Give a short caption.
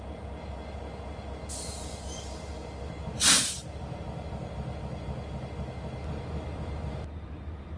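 Norfolk Southern diesel locomotives running with a steady low engine rumble.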